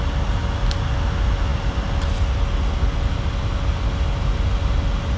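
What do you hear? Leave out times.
Steady room noise: a low rumble with a faint steady hum.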